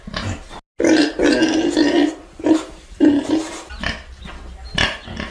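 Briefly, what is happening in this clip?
Pigs grunting and oinking in a continuous stream, broken by a few abrupt, very short silent gaps.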